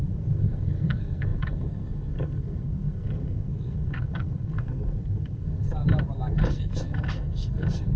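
Steady low rumble of a car driving slowly, heard from inside the cabin, with scattered short clicks and ticks that come more often in the second half.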